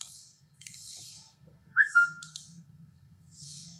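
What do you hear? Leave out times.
A fingertip rubbing across a laptop touchpad in short, repeated swipes while scrolling, with small clicks among them.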